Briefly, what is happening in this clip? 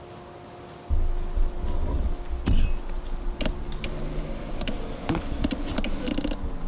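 Camera handling noise as the camera is picked up and reframed.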